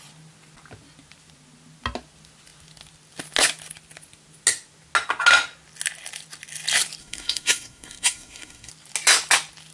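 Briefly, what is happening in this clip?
Hands handling makeup and small decorations in trays of slime make scattered small clicks, taps and scrapes.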